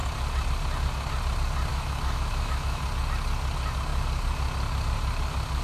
Soundscapes > Nature
Attempt to drill for new water well next door